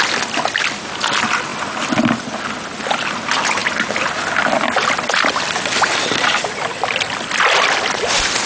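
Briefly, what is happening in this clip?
Irregular splashing and rustling as someone wades through shallow water among reeds and grass.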